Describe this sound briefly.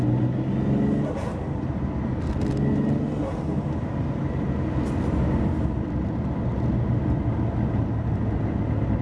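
Car engine and drivetrain running at low revs while driving, heard inside the cabin, with a transmission noise that shows up only below 2000 rpm.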